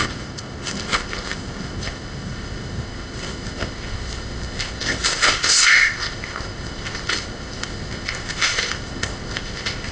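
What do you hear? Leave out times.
Glossy slime and its plastic container handled by hand: scattered sticky clicks, crackles and small pops.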